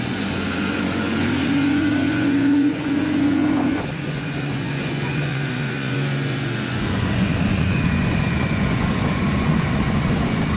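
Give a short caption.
Royal Enfield Shotgun 650's 648 cc parallel-twin engine heard from onboard while riding, its pitch rising and falling as the rider accelerates, rolls off and changes gear.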